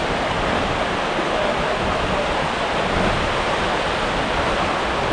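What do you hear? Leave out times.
Steady rush of fast-flowing river water tumbling through a gorge.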